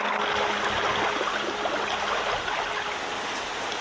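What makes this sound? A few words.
stream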